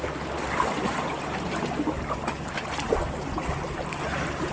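Small waves lapping and splashing against the rock boulders of a breakwall.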